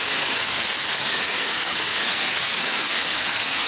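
Waterfall: water pouring down and striking the rocks, a steady loud rush with no breaks.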